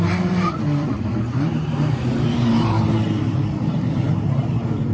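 Several banger-racing cars' engines running and revving together, their overlapping notes rising and falling.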